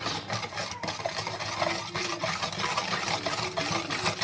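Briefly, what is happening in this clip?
Hand wire whisk beating eggs, sugar and oil in a plastic bowl: a fast, continuous run of clicks and swishes as the wires strike the bowl, with a few brief pauses.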